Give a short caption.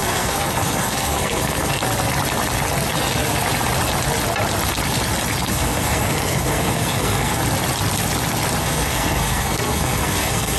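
Food bubbling steadily as it cooks on the stove.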